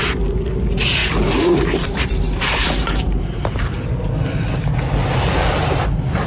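Footsteps in sandals scuffing across stone patio tiles, with a few sharp ticks.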